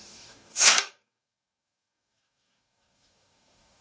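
A blowgun dart is shot from a homemade half-inch conduit blowgun and hits a plywood target: one short, sharp burst about a second in, after which the sound drops out to silence.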